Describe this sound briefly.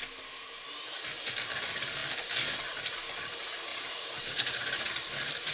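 Electric hand mixer running with its beaters down in a glass bowl, whipping boiled cauliflower and squash into a mash, the metal beaters clinking against the glass now and then.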